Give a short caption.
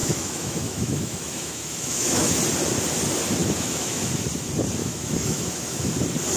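Wind buffeting the microphone on the open deck of a passenger ship under way, over the steady rush of sea water.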